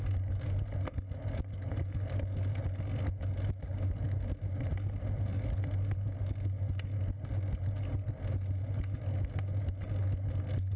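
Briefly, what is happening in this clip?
Steady low rumble of a bicycle rolling along a concrete path, picked up through a seat-post-mounted GoPro Hero 2 as frame and road vibration, with a constant low hum underneath.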